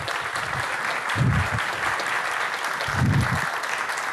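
Audience applauding steadily, a dense even clapping, with two dull low thuds about a second and a half and three seconds in.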